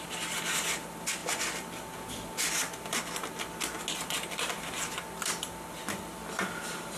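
Sheets of vellum paper being handled and slid into place behind a receiver's dial glass: irregular light crinkles and clicks, over a faint steady hum.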